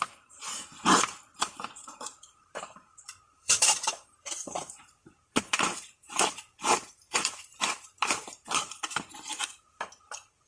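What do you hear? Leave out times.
Coconut meat being pried out of the shell with a hand tool for copra, as repeated crunching strokes.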